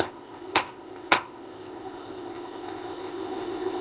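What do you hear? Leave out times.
Hand hammer striking red-hot wrought iron on an anvil.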